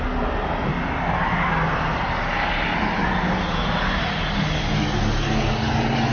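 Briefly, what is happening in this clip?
Road traffic on the street beside the promenade: several cars pass one after another, each a rush of tyre and engine noise that swells and fades, over a steady low rumble.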